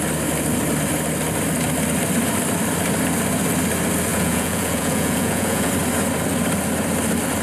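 Kubota DC115plus rice combine harvester running steadily under load as it cuts and threshes flattened rice, its engine giving a constant, even hum.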